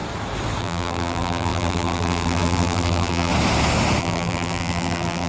Soundscapes > Urban
Bus passing by 2 11
Where: Tampere Keskusta What: Sound of a bus passing by Where: At a bus stop in the morning in a mildly windy weather Method: Iphone 15 pro max voice recorder Purpose: Binary classification of sounds in an audio clip
traffic, bus